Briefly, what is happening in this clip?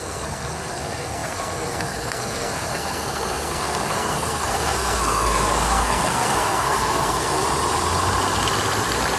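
Roundhouse 'Tom Rolt' live-steam garden railway locomotive passing with its train.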